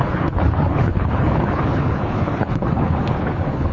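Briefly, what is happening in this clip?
Fireworks salute.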